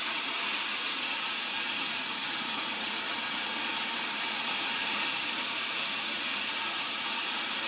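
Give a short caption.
Large sawmill band saw ripping a timber of cempaka wood lengthwise as it is pushed through on the feed table, giving a steady, even hiss of the blade cutting.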